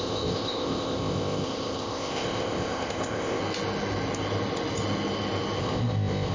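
Cooking oil poured from a bottle in a thin stream into an empty metal karai, a steady trickling noise that slowly grows a little louder, over a constant low hum.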